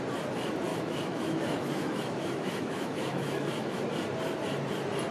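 Bow drill at work: the wooden spindle grinds in its socket on the hearth board as the bow is sawn steadily back and forth, a rhythmic rasping rub. This is the early stage, where the friction makes brown wood dust, not yet the black dust that holds an ember.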